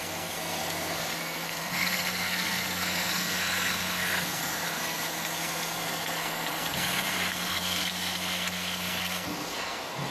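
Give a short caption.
AKJ1325-2H CO2 laser cutter cutting sheet metal.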